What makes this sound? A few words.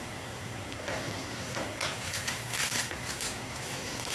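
broom corn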